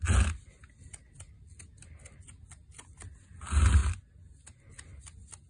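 A paint-loaded toothbrush having its bristles flicked with a blade to spatter paint, giving a run of quick, light ticks. Louder rustling scuffs come right at the start, just after, and about three and a half seconds in, as the cement rock is handled on the paper-covered table.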